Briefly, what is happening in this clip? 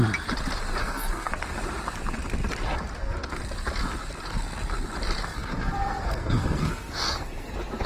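Mountain bike ridden fast down a dirt-and-rock trail, heard from a camera on the bike or rider: a steady rumble of wind on the microphone and tyres rolling over dirt and roots, with frequent knocks and rattles as the bike hits rocks and bumps.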